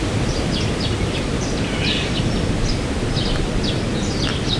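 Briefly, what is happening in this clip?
Small birds chirping now and then over a steady low outdoor hum.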